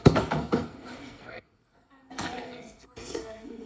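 People talking, with a quick run of sharp knocks near the start, the loudest sounds in this stretch.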